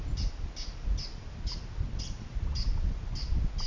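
A small creature calling: one short, high chirp repeated evenly about twice a second, over a low rumble.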